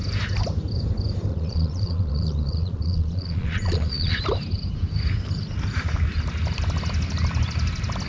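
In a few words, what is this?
fishing lure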